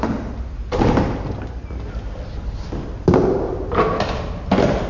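Four dull thumps and knocks of cardboard packing and parts being handled while unpacking a boxed petrol lawn mower, the second, about three seconds in, the loudest.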